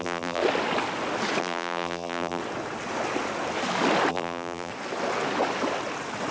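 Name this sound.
waves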